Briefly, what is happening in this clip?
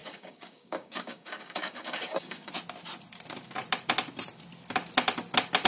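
Hands rubbing and handling pieces of 5 mm XPS foam. The result is irregular scraping and squeaking, dotted with small clicks, and busier in a couple of stretches.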